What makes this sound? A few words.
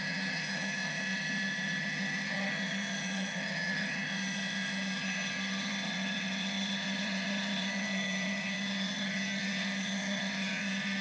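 lathe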